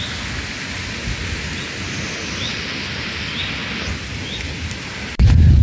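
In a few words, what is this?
bird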